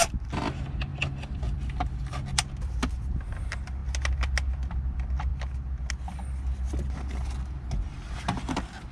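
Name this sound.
power drill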